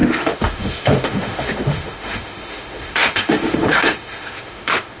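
White plastic lids clacking and knocking as they are handled and set down on a desk: a run of irregular sharp knocks with a busier cluster about three seconds in.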